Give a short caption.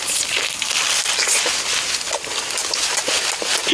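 Close-up wet chewing and lip-smacking on roasted chicken, with many short crunchy clicks as meat is bitten and torn from the bone.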